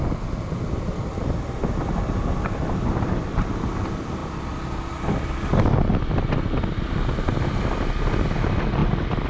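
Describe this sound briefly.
Wind buffeting the microphone while riding a Honda CD125T motorcycle, its 125 cc parallel-twin engine running under the wind noise.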